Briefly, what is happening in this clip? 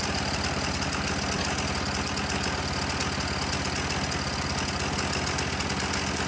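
An engine idling steadily.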